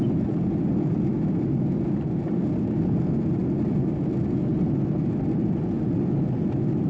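Steady cabin noise inside a Boeing 737 during its descent: a constant low rumble of engines and rushing air that holds an even level throughout.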